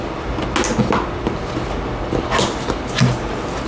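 Cardboard product box being opened by hand: a few short scrapes and taps as the lid flap is pulled up, four in all.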